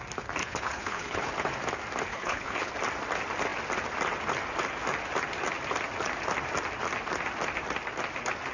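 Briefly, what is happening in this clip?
A roomful of people applauding.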